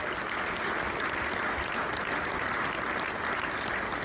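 Audience applauding: many hands clapping together in a dense, steady patter.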